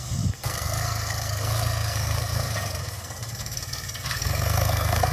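Iseki 35 tractor's diesel engine running steadily under load while pulling a disc plough through dry soil, a low drone that swells near the end.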